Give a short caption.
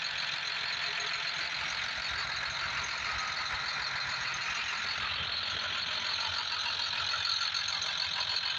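International school bus's diesel engine idling steadily.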